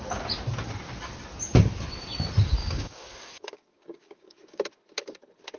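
A wooden shed door being opened and a large wooden board being handled, over a low background rumble, with two loud knocks about one and a half and two and a half seconds in. From about three and a half seconds in there are scattered light knocks and clicks as the board is set down and shifted on a CNC machine's bed.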